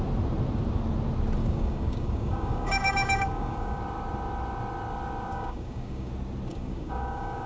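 Vehicle driving, with steady engine and road rumble. About two and a half seconds in, a steady horn tone starts with a short pulsing blast, stops about three seconds later, and sounds again near the end.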